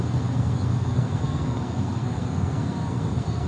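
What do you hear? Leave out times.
Outdoor ambience.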